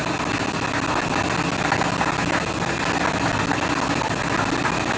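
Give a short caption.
Acrylic lottery drum spinning steadily on its motor, the numbered plastic balls inside tumbling and clattering against the drum in a dense, continuous rattle.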